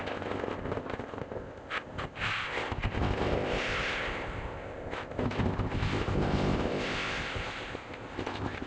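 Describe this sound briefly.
Aerial firework shells bursting in quick succession, the bangs overlapping into a continuous loud din.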